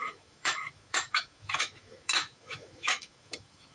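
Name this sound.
spoon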